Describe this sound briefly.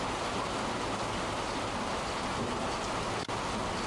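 Heavy rain falling steadily, an even hiss with no break.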